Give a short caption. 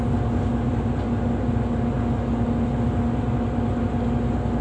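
Steady mechanical hum inside a city bus standing with its machinery running, carrying two constant tones, one low and one higher, over a low rumble.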